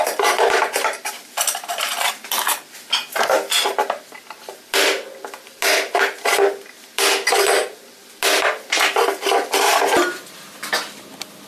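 A steel hand tool scraping and tapping on a 10 mm steel plate in quick, irregular strokes, each with a short metallic ring.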